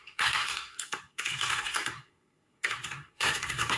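Rapid typing on a computer keyboard in four quick bursts with short pauses between them, as a terminal command is typed out.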